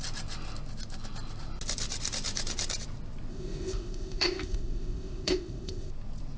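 Garlic cloves grated on a flat stainless-steel hand grater: a quick, rhythmic rasping of strokes that stops about halfway through. Two sharp clicks follow about a second apart.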